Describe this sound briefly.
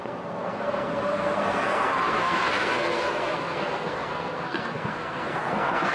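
Highway traffic.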